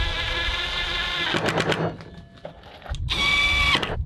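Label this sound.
cordless drill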